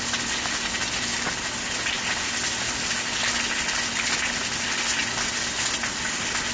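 Food sizzling and frying over heat: a steady hiss with small scattered crackles and pops, over a faint steady low hum.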